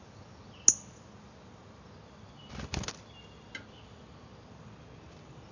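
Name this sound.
cardinal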